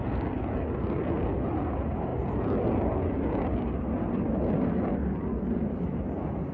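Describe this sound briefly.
Loud jet engine noise from a pair of fighter jets passing overhead.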